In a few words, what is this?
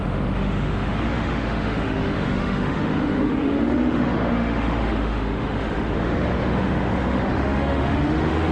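paramotor engine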